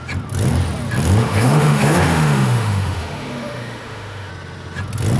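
Freshly assembled BMW M52 turbocharged straight-six running, revving up and back down twice before settling to a steadier idle. A short sharp noise about four and a half seconds in.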